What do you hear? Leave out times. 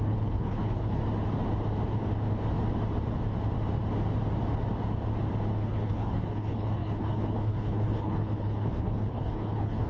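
Steady drone of a T-10M light aircraft's piston engine and propeller in flight, heard inside the cockpit, with airflow noise over the cabin.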